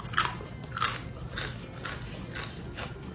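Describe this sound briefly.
Close-miked eating sounds: a person chewing food, with irregular short smacks and crunchy clicks from the mouth.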